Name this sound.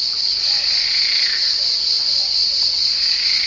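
frog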